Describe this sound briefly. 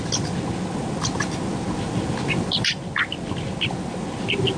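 Computer keyboard keys being tapped in short, irregular runs of typing, light clicks over a steady low room hum.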